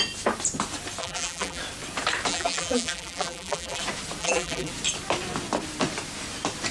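Cups and plates clattering as they are set out on a table: a steady string of light knocks, with a few sharper ringing clinks about half a second, one second and four seconds in.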